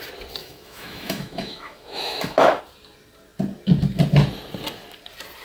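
Light handling noise of a humidifier's power cord being unwound and handled: scattered rustles and small clicks, with one sharper knock about two seconds in.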